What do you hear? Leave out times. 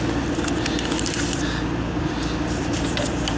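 A steady low machine hum, with scattered light clicks and taps from engine-bay parts being handled.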